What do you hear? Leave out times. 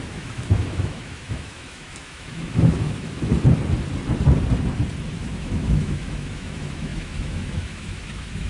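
Thunderstorm with steady rain.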